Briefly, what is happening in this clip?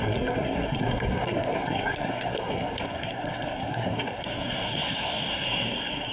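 A scuba diver breathing through a regulator, heard through an underwater camera housing. Each inhale is a short hiss and each exhale a louder burst of bubbles, about three breaths in all, over a steady underwater rumble.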